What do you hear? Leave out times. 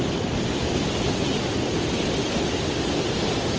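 Steady rushing of a whitewater river pouring through a narrow rock gorge.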